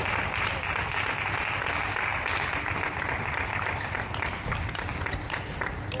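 Crowd applause with many individual hand claps, gradually dying away.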